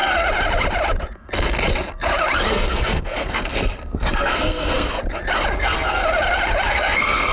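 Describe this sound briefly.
Electric motor and gearbox of a 1/18 Losi Mini Rock Crawler whining as it crawls over rocks, the pitch rising and falling with the throttle.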